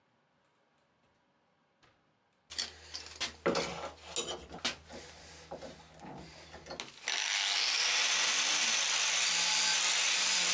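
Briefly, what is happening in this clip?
An angle grinder with an abrasive disc grinding the flat of a steel cleaver blade clamped to a bench.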